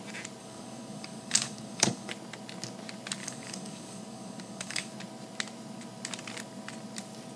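Plastic 3x3 Rubik's cube being turned by hand through an algorithm: a series of light, quick clicks and clacks as the layers snap round, with two louder clacks about one and a half seconds in.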